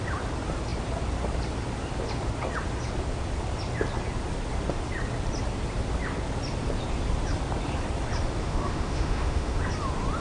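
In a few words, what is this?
birds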